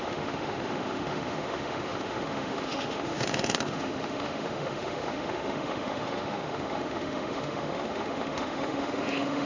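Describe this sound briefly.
Car engine idling steadily, heard from inside the cabin.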